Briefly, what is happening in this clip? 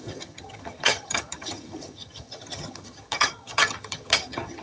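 Irregular plastic clicks and taps as gears and a thin wire spring are handled and fitted into the side gear train of a Canon i-SENSYS LBP6670dn laser printer.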